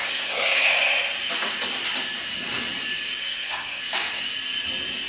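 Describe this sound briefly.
Mini RC helicopter's small electric motors and rotors whirring in a steady high whine.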